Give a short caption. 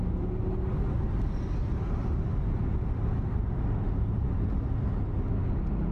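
Cabin noise of a Toyota GR Yaris driving at a steady speed: road and tyre noise with the 1.6-litre turbocharged three-cylinder engine running evenly underneath, heard from inside the car.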